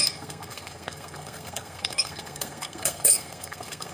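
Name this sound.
boiling gravy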